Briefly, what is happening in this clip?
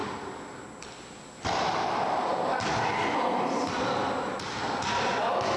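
A basketball bouncing and thudding on an indoor court floor, irregular thumps throughout, with people's voices talking and calling out over them.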